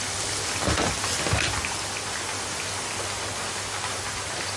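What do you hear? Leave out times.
Steady rain falling.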